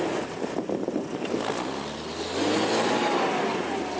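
UAZ off-roader's engine revving as it sits stuck in deep snow with its wheels spinning and throwing snow. The revs drop about a second in, climb again, and ease off near the end.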